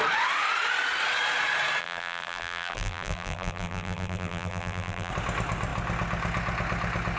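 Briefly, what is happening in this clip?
Ursus C330 tractor's two-cylinder diesel engine being started.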